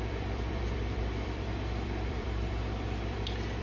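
A steady low hum and rumble with a light hiss over it, unchanging throughout, and one faint tick about three and a half seconds in.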